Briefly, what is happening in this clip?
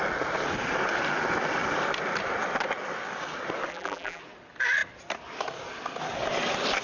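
Skateboard wheels rolling on concrete, a steady rumble and hiss, broken by several sharp clacks of the board.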